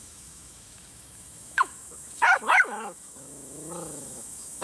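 Golden retriever puppy yapping: a short yip, then two loud high yaps that fall in pitch, a lower drawn-out "ohhh" about four seconds in, and another yap near the end.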